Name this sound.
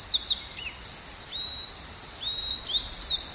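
birds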